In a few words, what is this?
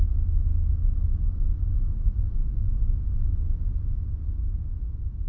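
rumble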